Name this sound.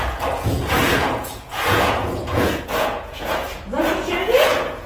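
scraping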